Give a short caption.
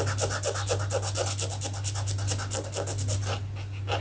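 Black brush-pen marker scratching on sketchbook paper in quick back-and-forth colouring strokes.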